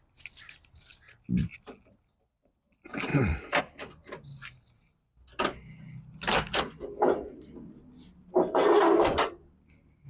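Keys jangling and a key worked in the driver's door lock of a 1965 Chevy Impala, a few sharp clicks of the lock and latch, then the door pulled open about eight and a half seconds in.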